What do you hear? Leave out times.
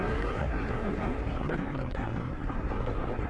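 Motorcycle running on the road while being ridden, under a steady, heavy rumble of wind buffeting the microphone.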